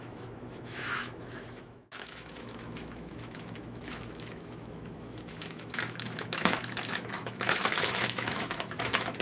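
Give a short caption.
Fast typing on a retro typewriter-style keyboard with round keycaps: a long run of clacking keystrokes.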